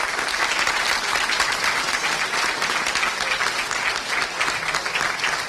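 Audience applause, a steady even clapping from many hands after a speech ends.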